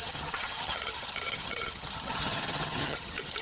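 Airsoft guns firing: rattling bursts of rapid automatic fire mixed with single sharp shots.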